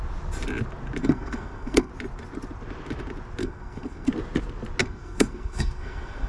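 Irregular small clicks and taps, about fifteen over a few seconds, as hands and a tool work among the wiring and sheet-metal control panel of a heat pump package unit, over a low steady rumble.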